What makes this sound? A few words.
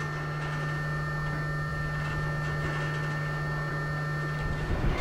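hum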